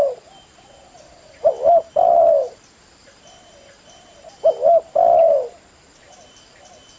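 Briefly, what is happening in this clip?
Spotted dove (Streptopelia chinensis) cooing.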